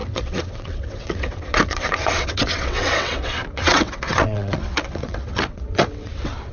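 A cardboard box being opened and a clear plastic blister tray slid out of it: paper and plastic scraping and rubbing, with a longer rustle partway through and several sharp clicks and taps of plastic against the wooden table.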